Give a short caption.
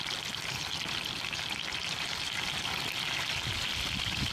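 Chicken pieces frying in a pan of hot oil.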